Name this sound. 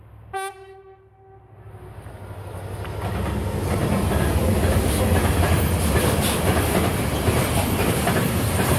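freight train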